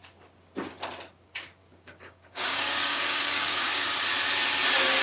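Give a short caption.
Small cordless drill-driver whirring steadily as it drives a wing screw into a foam model jet's wing.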